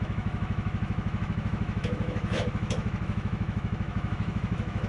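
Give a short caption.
The Woodland Mills HM130 sawmill's 14 hp Kohler engine running steadily, with several sharp knocks scattered through.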